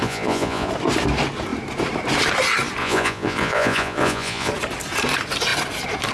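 Cardboard boxes of connecting rods being opened and handled: lids and inner boxes sliding, tapping and scraping, with plastic wrapping rustling, in a string of short, irregular knocks and clicks.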